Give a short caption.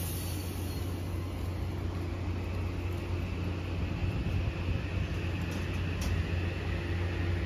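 Metro-North M8 electric train running out of the station: a steady low hum throughout.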